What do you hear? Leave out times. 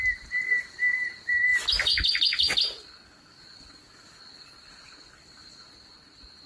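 Nightingale singing at night in separate phrases with pauses between them. It opens with a run of repeated whistled notes that breaks into a loud, fast trill, and the last phrase is a long rapid trill of evenly repeated notes.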